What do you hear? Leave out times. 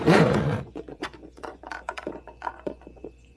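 Hard plastic parts of a small dehumidifier being handled.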